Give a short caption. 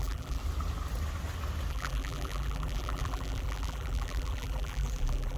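Small waterfall and stream running over rocks: a steady rush and trickle of water, with a strong low rumble underneath throughout.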